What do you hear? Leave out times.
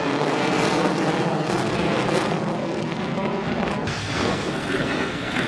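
Jet engine roar of an F-22 Raptor's twin Pratt & Whitney F119 afterburning turbofans as the fighter manoeuvres overhead.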